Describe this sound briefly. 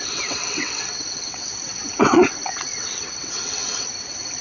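Insects chirring steadily in a high, two-pitched drone. Faint ticks and rustles of eating by hand from a banana leaf.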